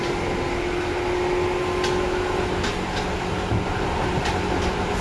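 Seibu 2000 series electric train running, heard from aboard: steady rumble of the wheels on the rails with a motor hum, and a few clicks from rail joints. About three seconds in, the hum gives way to a lower tone.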